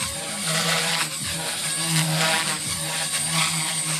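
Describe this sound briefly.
Small electric OXY RC helicopter flying 3D aerobatics: the motor and rotor whine sweeps up and down again and again over a steady low drone, swelling and fading as the helicopter flips and tumbles.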